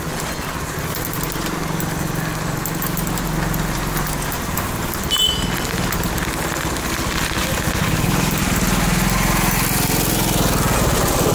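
Street noise in a city lane heard from a moving bicycle: a steady low motor hum that swells about nine seconds in as a vehicle comes close, with scattered small clicks and rattles and one sharp click near the end.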